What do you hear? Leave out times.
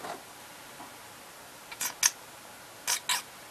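Zebra finch calls.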